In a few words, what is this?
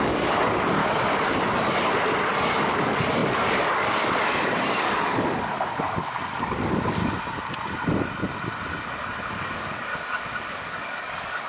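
train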